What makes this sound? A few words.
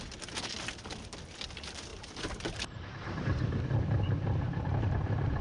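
outboard motor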